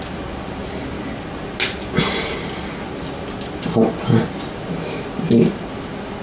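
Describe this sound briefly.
Scattered small clicks and taps, about ten of them at irregular intervals, from plastic model-kit parts and hobby tools being handled on a table during cutting and gluing.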